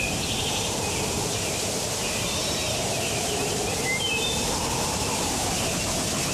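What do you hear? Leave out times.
Outdoor nature ambience.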